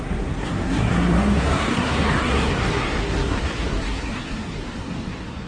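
Volkswagen van driving off on a wet road: its engine rises in pitch as it accelerates about half a second in, and its tyres hiss on the wet asphalt. The sound swells, then fades as the van moves away.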